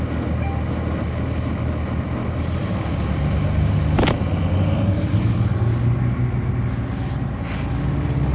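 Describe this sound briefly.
The Cummins ISC inline-six diesel of a 1999 Nova Bus RTS running, heard from on board the bus.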